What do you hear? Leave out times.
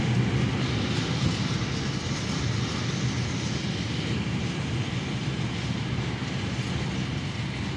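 Freight train of empty container flat wagons rolling past.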